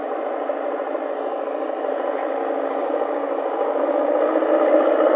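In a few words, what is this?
backhoe loader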